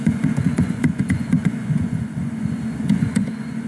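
Computer keyboard typing: a quick, irregular run of key clicks as an IP address is entered, over a steady low hum.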